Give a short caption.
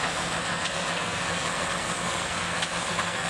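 Gipo R131C tracked mobile crusher running under load: a steady, loud mix of engine, crusher and conveyor noise with a low hum, as crushed rock pours off the discharge conveyor onto the stockpile.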